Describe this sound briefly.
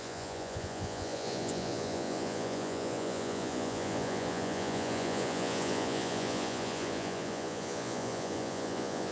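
Small waves breaking and washing up a pebbly beach at the water's edge: a steady rushing that swells and eases gently.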